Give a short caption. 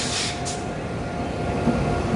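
WAP7 electric locomotive and its express coaches approaching and rolling past close by, getting louder.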